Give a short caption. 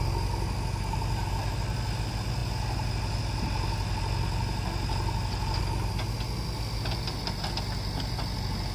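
JCB 3DX backhoe loader's diesel engine running steadily as the backhoe arm digs and swings soil, with a steady high whine over the engine drone.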